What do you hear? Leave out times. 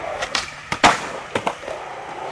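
Skateboard wheels rolling on smooth concrete, broken by a dozen or so sharp clacks of the board hitting the floor, several in quick pairs, as tricks are popped and landed.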